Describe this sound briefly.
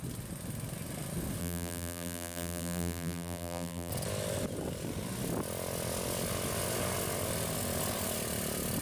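Trail motorcycle engines revving hard on a steep muddy hill climb, the pitch rising and falling repeatedly as the riders work the throttle.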